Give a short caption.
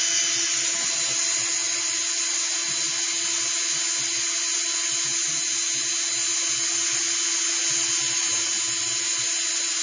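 Power drill running steadily, drilling out a seized screw bound in resin in a model snow plough, with a steady high-pitched whine.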